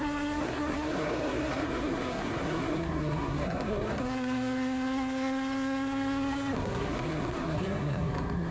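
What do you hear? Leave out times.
Nissan Skyline R33 GTST's turbocharged straight-six pulling hard on track. The pitch climbs steadily in each gear.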